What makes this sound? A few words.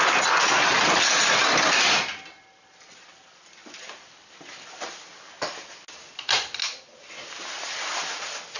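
garage door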